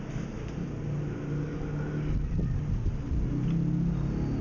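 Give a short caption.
Beagle puppy playing, giving short soft whines, over a steady low rumble.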